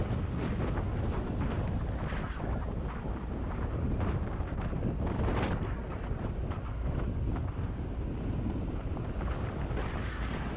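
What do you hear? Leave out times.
Wind buffeting the microphone: a loud, steady rumbling roar with irregular gusts.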